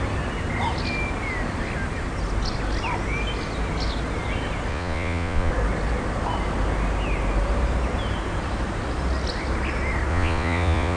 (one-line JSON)
{"title": "Perugia, Italia - a quite terrace", "date": "2014-05-21 18:14:00", "description": "a quite terrace, birds and traffic from long distance\n[XY: smk-h8k -> fr2le]", "latitude": "43.11", "longitude": "12.39", "altitude": "456", "timezone": "Europe/Rome"}